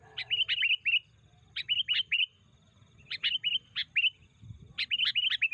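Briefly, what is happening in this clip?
Sooty-headed bulbul (kutilang) calling noisily.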